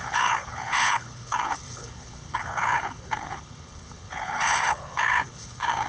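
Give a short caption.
Bantam chickens calling.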